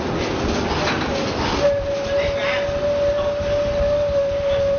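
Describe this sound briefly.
Interior sound of a 1993 Orion V transit bus underway, its Detroit Diesel 6V92 engine and Allison HTB-748 transmission running.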